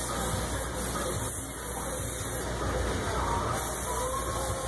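Electrostatic powder coating gun blowing a steady hiss of compressed air and powder as it sprays exhaust headers.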